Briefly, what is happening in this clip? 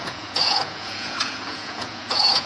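Automatic powder sachet packaging machine running.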